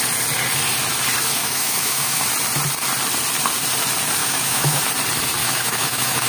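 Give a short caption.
Stuffed squid sizzling in oil in a nonstick frying pan, a steady hiss throughout.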